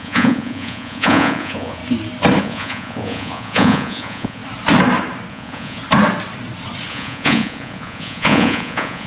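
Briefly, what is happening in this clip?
Wing Chun wooden dummy struck over and over by the practitioner's forearms and hands against its wooden arms and trunk.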